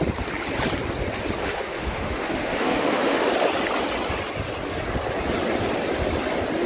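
Small waves washing in over a shallow, flat sandy beach, with wind buffeting the microphone.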